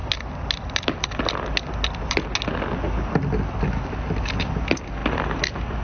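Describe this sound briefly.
Whole cooked brown crab being pried and broken apart by hand: an irregular run of sharp cracks and clicks as the shell breaks, over a steady low rumble.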